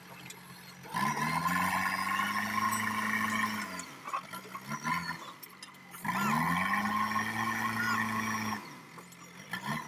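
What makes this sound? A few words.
backhoe loader engine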